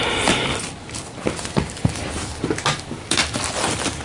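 Clear plastic packaging bag crinkling as a card puzzle box is slid out of it: a rubbing rustle for about the first second, then several sharp crackles.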